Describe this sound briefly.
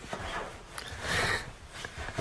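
A dog scrabbling and rubbing against fabric sofa cushions.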